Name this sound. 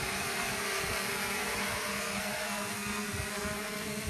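drone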